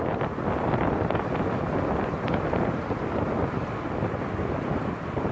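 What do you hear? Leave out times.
Wind buffeting the microphone of a roof-mounted camera on a moving car, a steady low rumble with road noise underneath.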